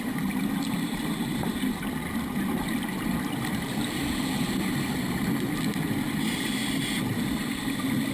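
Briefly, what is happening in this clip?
Steady, muffled low rushing of underwater noise picked up through a GoPro Hero 2's sealed housing.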